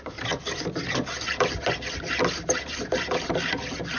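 Block plane cutting along a wooden pencil blank held in a pencil-making jig, in quick repeated passes of about three or four a second, each pass peeling off a curled shaving.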